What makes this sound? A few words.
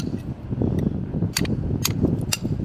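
hammer and chisel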